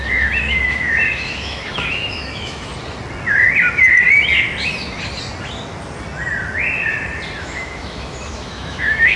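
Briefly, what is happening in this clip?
Small birds chirping in repeated short phrases, several louder bursts among quieter ones, over a faint steady background hiss.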